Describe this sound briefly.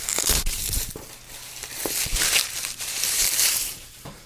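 Cardboard game box and its contents being handled: cardboard and paper rustling, crinkling and scraping.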